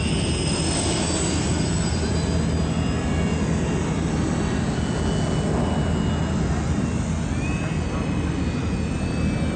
Tempelhofer Feld, Berlin, Deutschland - model planes practicing
enthusiasts with different kinds of model planes practicing at the Tempelhof air field.
(SD702, Audio Technica BP4025)